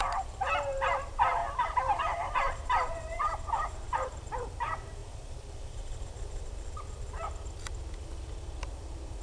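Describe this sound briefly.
A pack of beagles baying as they run a rabbit's track. A few single calls come first.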